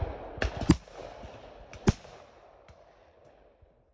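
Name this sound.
shotgun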